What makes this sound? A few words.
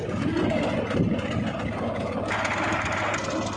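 tractor engine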